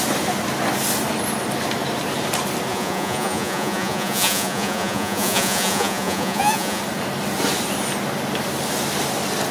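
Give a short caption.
A steady low mechanical hum, like a motor running, with scattered clicks and taps throughout.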